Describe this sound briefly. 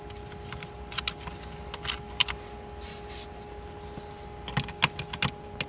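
Irregular small clicks and taps of a screwdriver working screws and plastic parts on a car's steering column, with a few sharper knocks. A steady faint hum runs underneath.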